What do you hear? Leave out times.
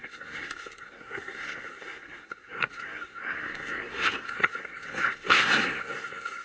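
A climber breathing hard on a steep snow climb at close to 11,000 feet. Boots and ski poles crunch and scrape in the snow in irregular bursts.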